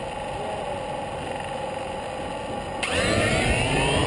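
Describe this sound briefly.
DJI Phantom quadcopter's motors and propellers spinning at low speed on the ground.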